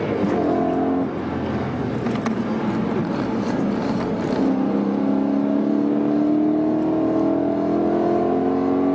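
e92 BMW M3's V8 engine running under load, heard from inside the cabin. It dips briefly just under one and a half seconds in, then the pitch rises steadily through the second half as the car accelerates.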